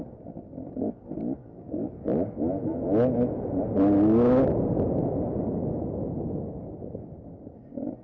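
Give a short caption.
KTM 250 EXC two-stroke enduro motorcycle engine at a steady idle.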